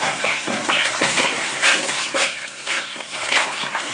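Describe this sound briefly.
A pit bull paddling across a swimming pool: uneven small splashes and lapping water.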